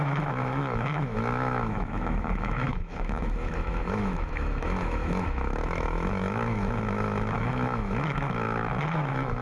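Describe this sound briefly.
An engine running steadily, its pitch drifting slightly up and down.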